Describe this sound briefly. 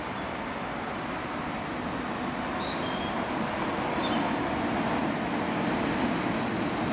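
DB Class 110 electric locomotive hauling a passenger train into a station.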